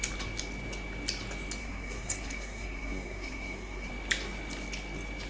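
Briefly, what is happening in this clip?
Eating by hand from a steel plate: scattered faint clicks of fingers and rice against the metal plate, with quiet chewing.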